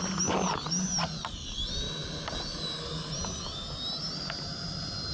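Small drone's propellers whining at a high pitch that swoops up and down as the throttle changes, then holds steadier, with a few sharp clicks in the first half.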